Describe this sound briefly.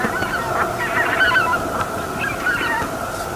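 A large migrating flock of wild geese calling in flight, many faint overlapping honks heard at a distance.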